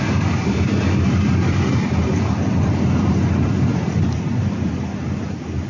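Steady low rumble of city traffic noise picked up by a phone's microphone, easing slightly toward the end.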